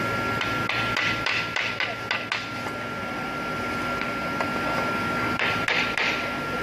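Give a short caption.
Hammer striking a wooden tapping block held against the edge of engineered parquet flooring panels, knocking them together at the joints. The taps come in quick runs of two to seven sharp knocks.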